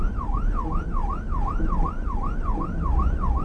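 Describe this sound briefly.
Emergency vehicle siren in yelp mode.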